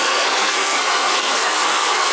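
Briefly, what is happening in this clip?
Steady, even background hiss with no other clear sound.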